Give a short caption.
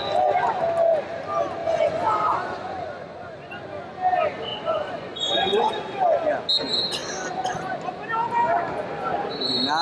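Wrestling arena ambience: scattered, unintelligible shouting from coaches and spectators, with repeated short, high-pitched whistle-like tones and occasional thuds from bodies hitting the mat.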